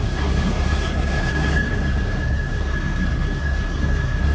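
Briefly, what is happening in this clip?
Helicopter rotor and turbine engine running steadily: a low, even rotor pulse with a steady high whine over it.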